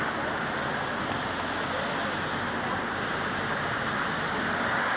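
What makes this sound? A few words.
traffic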